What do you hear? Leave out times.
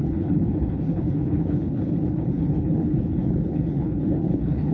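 Airliner cabin noise in flight: a steady low rumble of engines and airflow heard through the fuselage.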